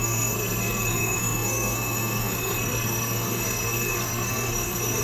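Steady low electrical hum with faint steady high-pitched whines from an inverter air conditioner's outdoor unit running with its compressor on, working normally with no voltage drop.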